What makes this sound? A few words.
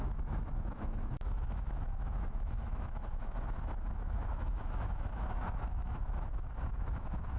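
traffic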